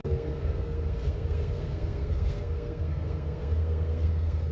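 Coach bus running on the road, heard from inside the passenger cabin: a steady low engine and road rumble with a faint hum above it, growing a little louder past the middle.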